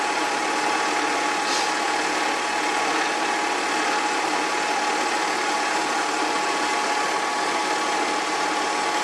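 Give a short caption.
An 8mm film projector running, a steady mechanical whir with a constant pitched hum.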